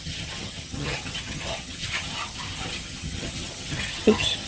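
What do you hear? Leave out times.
A dog nosing and mouthing torn stuffed toys.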